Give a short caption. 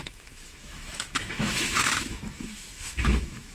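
Cloth and plastic rustling and crinkling in irregular bursts as hands rummage through a crate of towels, plastic bags and bubble-wrap packaging.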